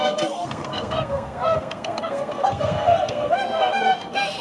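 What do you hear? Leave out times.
A flock of whooper swans calling: many overlapping honking calls, one after another without a pause.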